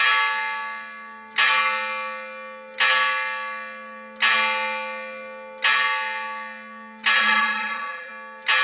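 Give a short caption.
A single large bronze church bell, bell I of a four-bell Gescher-cast peal, struck by its hammer while hanging still, not swung.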